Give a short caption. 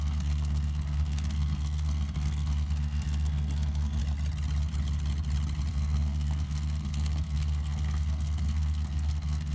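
North American SNJ/T-6 Texan trainer's nine-cylinder radial engine idling steadily on the ground, a low, even engine note with no revving.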